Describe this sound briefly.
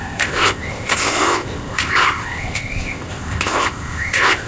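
A ladle stirring sauce in a metal frying pan, clinking and scraping against the pan in irregular knocks.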